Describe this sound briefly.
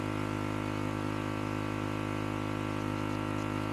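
Pressure washer running steadily, its engine and pump holding one unchanging pitch.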